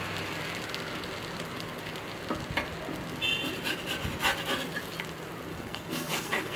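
Egg batter sizzling under a chapati on a hot tawa, with a steel spatula pressing and scraping on the pan and giving scattered clicks from about a third of the way in.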